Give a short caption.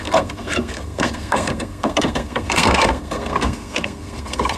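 Irregular plastic clicks and rattles, with a couple of brief scraping rustles, as a continuous ink system's block of refillable cartridges is unclipped and pulled out of a printer's carriage.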